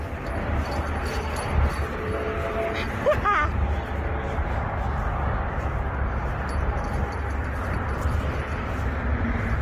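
A puppy gives one short whimper that rises and falls about three and a half seconds in, over a steady low rumble.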